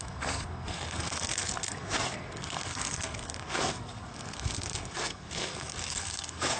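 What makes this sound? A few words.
slime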